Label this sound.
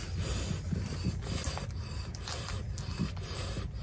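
dog breathing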